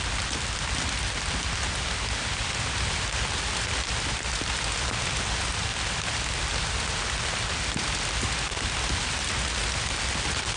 Rain while sheltering under oak and birch trees, Akazienstraße, Mühlenbecker Land, Germany - Sheltering under oak and birch trees as the rain sets in
My cycle ride cut short by the weather; rain and wind on oak and birch leaves